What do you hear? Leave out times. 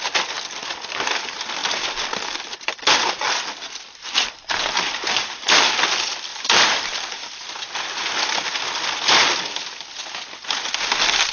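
Irregular crunching and crackling of plant material being handled and broken by hand.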